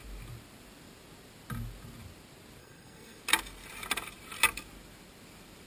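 Camp gear being handled by hand: a couple of dull low thumps, then three sharp clacks of hard objects knocking together about three and a half to four and a half seconds in.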